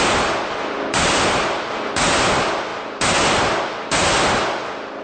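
Five 9mm pistol shots from a Canik TP9SF, fired at a steady pace about one a second, each echoing and fading in an indoor range.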